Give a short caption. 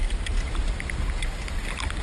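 Creek water lapping and trickling right at a microphone held at the water surface, faint, over a steady low rumble, with scattered small splashes.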